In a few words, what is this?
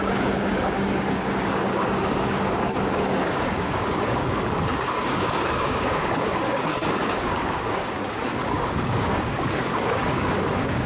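jet ski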